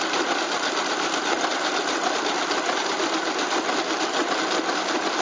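1956 Friden STW-10 motor-driven mechanical calculator running an automatic multiplication: a loud, fast, steady clatter of its gears and cycling mechanism as it squares a ten-digit number, stopping right at the end when the product is done.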